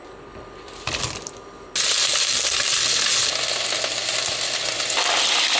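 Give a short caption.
A cleaver chopping kabocha squash on a wooden cutting board, a few sharp knocks.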